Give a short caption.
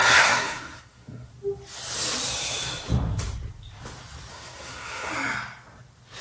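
A person breathing deeply and audibly in and out, about four long breaths, during a slow breathing exercise.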